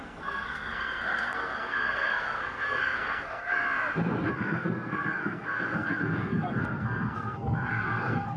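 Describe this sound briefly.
Crow cawing, repeated over and over, with people's voices underneath.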